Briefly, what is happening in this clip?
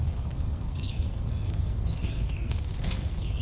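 Footsteps and a dead branch crunching and rustling through dry leaf litter.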